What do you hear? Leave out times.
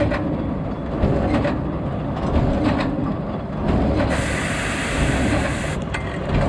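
John Deere tractor pulling a Krone Big Pack large square baler.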